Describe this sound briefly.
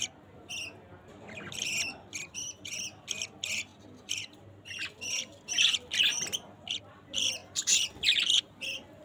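Young budgerigars chirping and squawking.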